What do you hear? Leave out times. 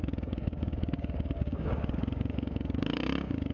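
Motorcycle engine running steadily under way on a gravel road, with tyre noise on the loose surface and wind on the microphone; a few brief louder rushes of noise come and go.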